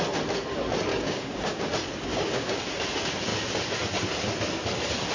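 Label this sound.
freight train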